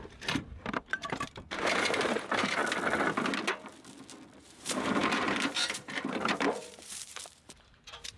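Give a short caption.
Metal chain rattling and clinking as it is dragged out of a truck bed, in two long rattles with sharp knocks of tools in between.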